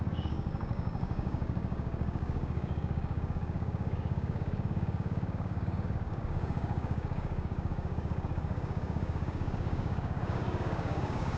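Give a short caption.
Steady engine and road rumble of a vehicle driving through city traffic, with a few faint short high tones here and there.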